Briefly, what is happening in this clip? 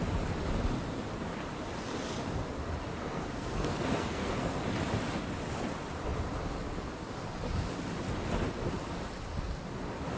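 Sea waves breaking and washing against rocky shoreline, with wind buffeting the microphone.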